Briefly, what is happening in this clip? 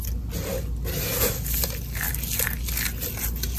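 Small pieces of bar soap being crushed and crumbled between the fingers.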